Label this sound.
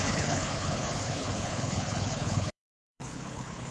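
engine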